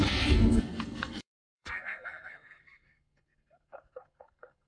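A person laughing: a loud stretch at the start, then, after an abrupt cut, soft snickering in short, evenly spaced pulses near the end.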